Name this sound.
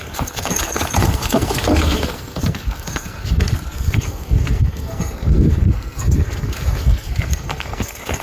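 horse hooves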